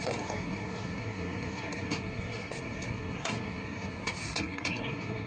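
Air filter cartridge and its cap being handled at a dredger engine's intake housing: a series of sharp knocks and clunks against the metal housing, the loudest shortly after the start and about halfway through, over a steady background noise.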